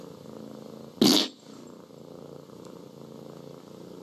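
Domestic cat purring faintly and steadily, broken about a second in by a single short, loud burst of noise.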